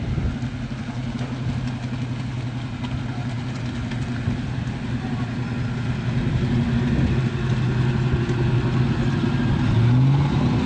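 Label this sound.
truck engine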